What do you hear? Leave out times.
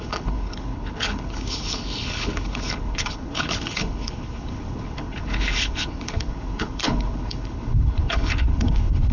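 Adhesive-backed anti-slip tread strip being peeled from its paper backing and pressed and rubbed down by hand onto a camper's rubber-covered entry step: crackling paper, scraping and scattered clicks.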